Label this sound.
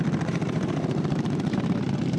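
lawnmower engine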